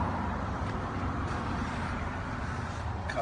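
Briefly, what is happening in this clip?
A marker scratching across poster board as a sign is lettered, over a steady low rumble.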